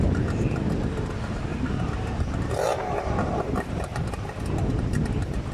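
Motor engine running with a low, steady rumble, wind buffeting the microphone, and a brief louder surge about two and a half seconds in.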